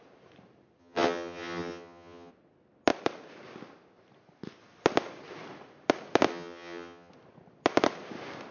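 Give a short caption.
Fireworks display: aerial shells bursting one after another, each a sharp bang with a fading tail.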